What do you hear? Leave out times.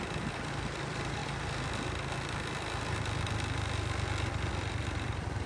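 Motorcycle engine running while riding, a steady low hum under a rush of wind and road noise.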